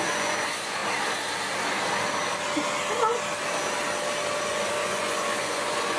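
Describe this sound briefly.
Vacuum cleaner running steadily with a constant whine, used to hoover a cat's fur.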